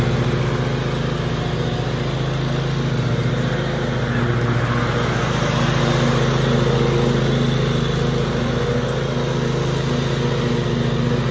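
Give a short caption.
Zero-turn riding mower's engine running steadily as it mows, a steady hum that grows a little quieter as the mower drives off across the lawn and louder again as it comes back.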